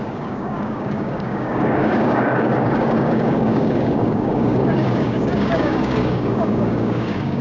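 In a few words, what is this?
motor truck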